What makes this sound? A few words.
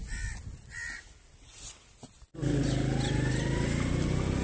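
buffalo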